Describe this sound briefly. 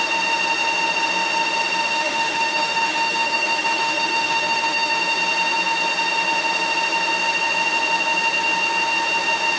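HP ProLiant ML350p Gen8 server's cooling fans running during boot-up power and thermal calibration.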